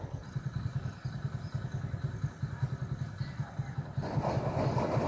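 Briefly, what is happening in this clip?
A motorcycle engine running at a distance, a steady fast low pulsing.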